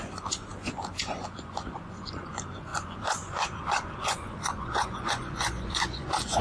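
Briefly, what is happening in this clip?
Close-miked chewing of rice, curry and crunchy raw vegetables eaten by hand: irregular wet crunches and mouth clicks.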